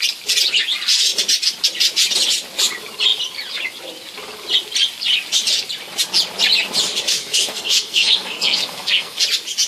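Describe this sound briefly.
A flock of budgerigars chirping and chattering in quick, busy bursts.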